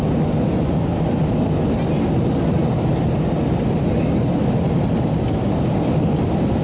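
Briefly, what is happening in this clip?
Steady roar of an Airbus A321's engines and rushing air, heard inside the cabin at a window seat during the approach with flaps extended.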